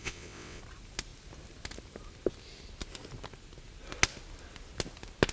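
Campfire crackling: irregular sharp pops and snaps of burning wood, a couple of them louder than the rest.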